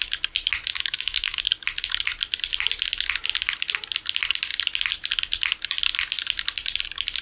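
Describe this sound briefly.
Fast typing on a custom 60% mechanical keyboard with lubed, filmed JWK Black linear switches on an FR4 plate in a gummy O-ring mount, under GMK keycaps. A few single keystrokes come first.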